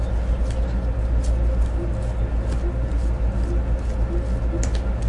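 Stack of baseball trading cards being thumbed through by hand, card slid over card with faint irregular flicks and ticks, over a steady low hum.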